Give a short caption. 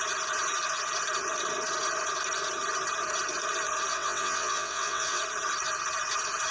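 Steady rain, an even rushing hiss with no thunder and no single drops standing out.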